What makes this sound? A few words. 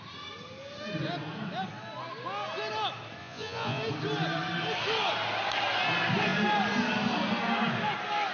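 shouting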